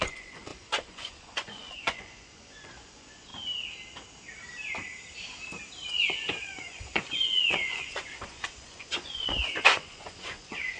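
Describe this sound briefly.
Footsteps tapping and scuffing on stone paving.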